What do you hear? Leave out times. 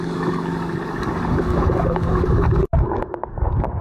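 Underwater sound picked up by a snorkeler's submerged camera: water rushing and gurgling around the microphone.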